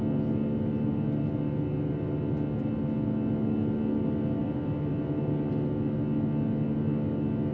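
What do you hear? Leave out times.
Airbus A321's jet engines heard inside the passenger cabin, running steadily: a loud drone carrying several steady tones, with a slow beating pulse in the lower tones.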